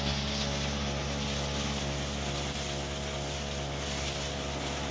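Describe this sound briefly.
Dodiya almond shelling machine running at a steady speed: an even mechanical hum made of several fixed tones, with no change in speed.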